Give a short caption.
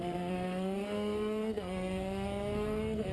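TM KZ10 125 cc two-stroke shifter kart engine heard from the driver's seat at racing speed, revving up in rising sweeps that drop sharply at each upshift, and falling in pitch through downshifts into corners.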